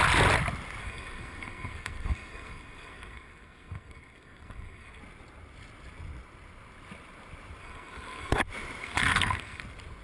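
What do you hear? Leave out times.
White water rushing past a kayak, heard from on the boat, with paddle strokes splashing through the water and waves slapping near the boat several times.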